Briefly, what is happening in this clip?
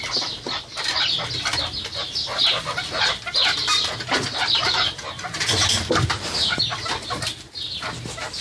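Keklik partridges (Alectoris) calling with rapidly repeated short notes while a male courts a hen, with several loud bursts of wing flapping.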